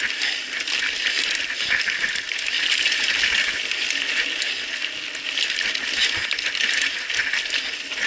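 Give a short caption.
Mountain bike riding over a loose, rocky trail: a continuous dense rattle and clatter of tyres on stones and the bike shaking, heard through a handlebar-mounted camera.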